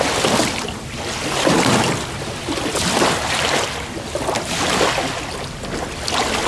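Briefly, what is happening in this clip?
Small lake waves lapping and washing onto a sandy shore, one soft surge after another at uneven intervals.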